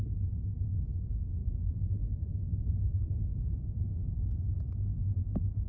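Steady low rumble of a car driving slowly, engine and tyres on stone paving heard from inside the cabin, with a few faint ticks about four and a half to five and a half seconds in.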